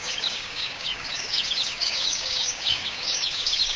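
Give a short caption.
Small birds chirping and singing in quick, overlapping high notes over the even rush of a shallow stream running around rocks.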